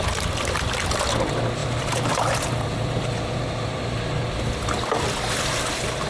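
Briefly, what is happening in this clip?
Live fish being netted out of an aerated tank.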